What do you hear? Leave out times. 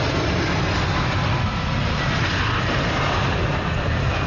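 Jet airliner engines running, a steady rushing noise with a thin whining tone through it.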